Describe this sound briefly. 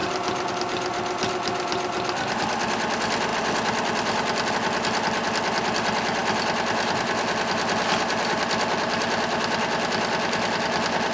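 Domestic sewing machine running steadily, sewing a dense zigzag satin stitch (short stitch length) around the edge of a fabric appliqué.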